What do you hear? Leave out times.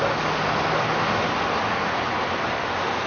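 Steady city traffic noise, an even wash of passing vehicles.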